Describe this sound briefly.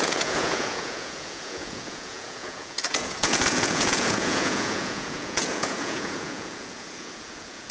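Aerial firework shells bursting in a fireworks display.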